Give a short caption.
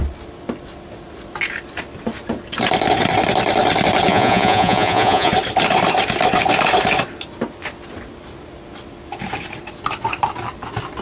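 Small electric hand blender running in the plastic jug, blending the egg-and-milk pudding mixture.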